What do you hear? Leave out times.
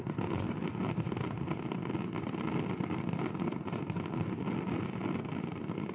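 Fireworks display: a dense, continuous barrage of shell bursts and crackling.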